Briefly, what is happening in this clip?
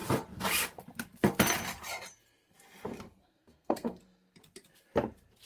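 Metal bench plane being pushed along a reclaimed wooden beam.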